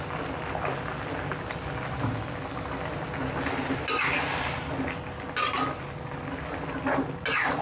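A metal spatula scraping and knocking against a metal wok as vegetables are stirred, with the strongest scrapes about three and a half, five and a half and seven seconds in. Under it is the steady hiss of the vegetables cooking in the pan.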